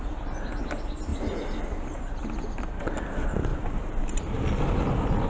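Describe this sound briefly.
Leaves rustling and scattered sharp clicks and snaps as hands work through the foliage of a large-leaved lime (Tilia platyphyllos) bonsai, pinching out shoots and terminal buds.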